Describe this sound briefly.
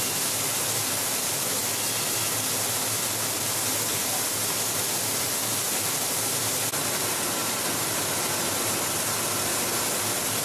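Plastic recycling and pelletizing line running.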